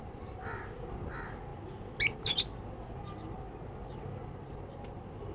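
Caged lovebirds giving two sharp, high-pitched calls in quick succession about two seconds in, after a couple of fainter calls.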